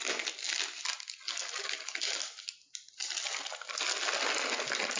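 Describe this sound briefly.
Small clear plastic zip bag crinkling and rustling in irregular bursts with short pauses as it is handled and emptied.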